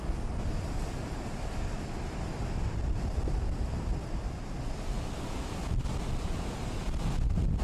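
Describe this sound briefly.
Hurricane-force wind buffeting the microphone in loud, gusting rushes over the steady roar of heavy storm surf breaking on the shore.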